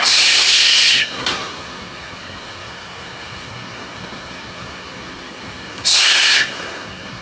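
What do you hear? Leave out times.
A powerlifter's forceful bracing breaths during a heavy barbell back squat set.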